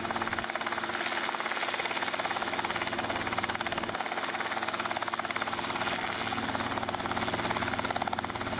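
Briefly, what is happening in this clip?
Robinson R22 helicopter hovering low, its piston engine and rotor running steadily.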